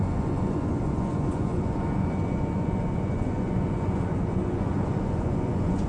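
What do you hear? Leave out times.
DAF DB250 double-decker bus under way, heard from the upper deck: steady engine and road noise with a sustained whine and a few light clicks.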